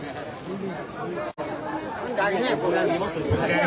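Background chatter: several people talking at once, off-mic, growing louder in the second half.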